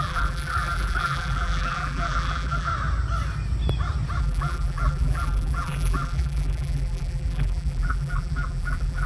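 Animal calls: a dense run of chirping calls over the first few seconds, then two series of short, evenly spaced notes, about five a second, one around four seconds in and one near the end. A steady low rumble runs underneath.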